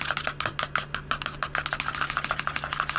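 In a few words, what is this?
spoon stirring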